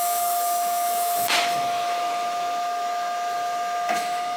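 DC TIG welder arc tacking steel: a steady hiss with a constant whine, broken by a sharp click about one and a half seconds in and a smaller one near the end.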